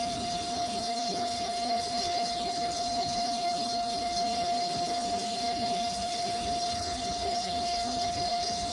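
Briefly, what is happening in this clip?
2013 Haas TL3 CNC lathe running with its spindle and chuck turning: a steady whine over an even machine hum.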